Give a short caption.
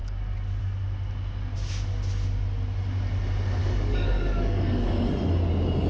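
VIA Rail diesel-hauled passenger train approaching and passing.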